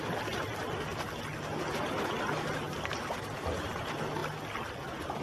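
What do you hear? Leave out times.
Water sloshing and splashing around a sea kayak as it is paddled.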